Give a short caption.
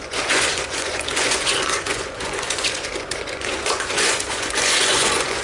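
Tissue paper rustling and crinkling as hands unwrap a package, in irregular handling sounds with several louder rustles along the way.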